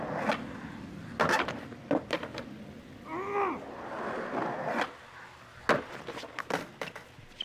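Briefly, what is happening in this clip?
Skateboard on concrete: wheels rolling, broken by many sharp cracks of the board popping, landing and clattering on the ground.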